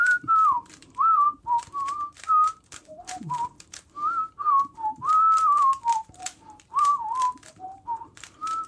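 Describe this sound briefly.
A person whistling a wandering tune.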